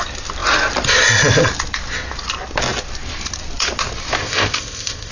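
Hands handling LED light-strip wiring and a small plastic controller against a car's plastic inner door panel: a run of small clicks, taps and crinkly rustles. A brief low voice sound comes about half a second in.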